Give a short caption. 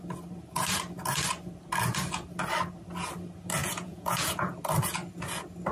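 Paring knife cutting through small red onions onto a plastic cutting board.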